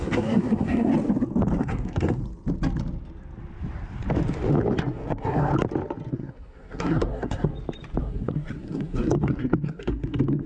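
Road bicycle crash and its aftermath: a rush of scraping noise at first, then irregular knocks, clicks and rattles as the fallen bike and its mounted camera are moved about on the road.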